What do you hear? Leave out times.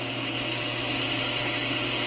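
Drill press running steadily while a freshly hand-sharpened twist drill bit cuts into a flat steel bar, dry without cutting oil.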